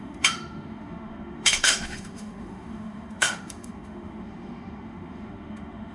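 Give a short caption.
Pot lid and metal utensils clinking against cookware, a handful of sharp knocks spread out over a steady low hum.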